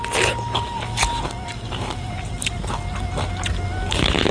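Biting and chewing raw purple sweet corn kernels straight off the cob: scattered crisp crunches, with a louder run of crunching bites near the end.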